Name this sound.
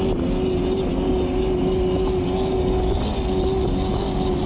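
truck engine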